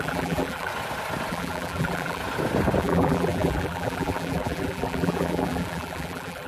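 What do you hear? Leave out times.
Hino Profia heavy truck's diesel engine idling steadily.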